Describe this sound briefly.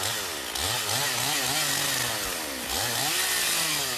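Two-stroke gasoline chainsaw revved up and down several times.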